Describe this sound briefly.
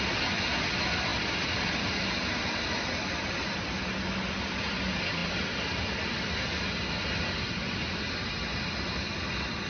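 SJ Rc electric locomotive hauling an InterCity train of passenger coaches past a station platform, steel wheels rolling on the rails.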